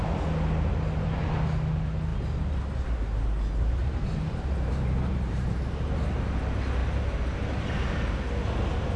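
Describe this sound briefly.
Hotshot truck driving on the road: a steady low rumble of engine and road noise, the engine note shifting a few times.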